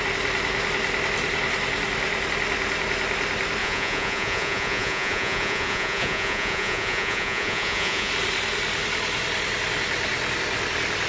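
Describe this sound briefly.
Band sawmill running without cutting: its drive and blade give a steady hum with a high, even whine.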